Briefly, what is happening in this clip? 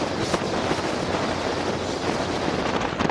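Wind buffeting the microphone of a camera on an open Polaris Slingshot as it is driven: a dense, rapid crackling rush with a steady low hum underneath.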